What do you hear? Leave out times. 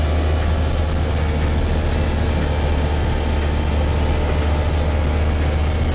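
Hi-MAX ultralight aircraft's engine running steadily in flight, a constant low drone heard from inside the cockpit.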